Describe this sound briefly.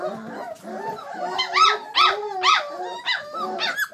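Old English Sheepdog puppies yapping and whining.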